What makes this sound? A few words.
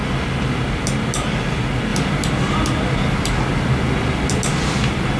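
computer keyboard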